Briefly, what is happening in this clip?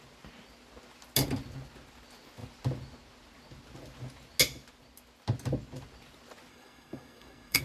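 About six scattered knocks and clicks of plastic and metal.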